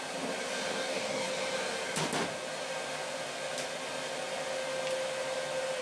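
K40 laser engraver's fans running with a steady rush and faint hum. There are clicks about two seconds in and a switch click about three and a half seconds in as the interior LED lighting is switched off. Near the end the fan noise winds down and fades.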